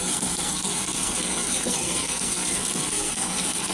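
Steady hiss of water spraying from a crop-spraying machine's nozzle.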